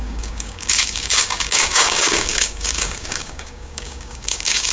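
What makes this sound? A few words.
foil wrapper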